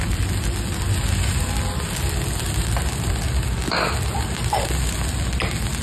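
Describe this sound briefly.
Potato-stuffed paratha frying in oil in a nonstick pan.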